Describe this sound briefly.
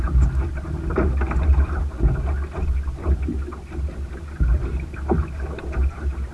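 A Thistle sailing dinghy under way: water rushing along the hull and wind buffeting the microphone in a constant low rumble, with occasional clicks and knocks of rigging and gear.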